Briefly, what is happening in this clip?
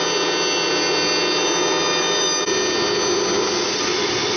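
Blue Elephant CNC router spindle running with a steady whine while its small bit carves a wooden column turning on the rotary axis, with the rough hiss of the cut wood.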